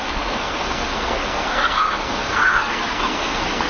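A steady, loud rushing hiss with no clear source, with faint distant voices briefly about halfway through.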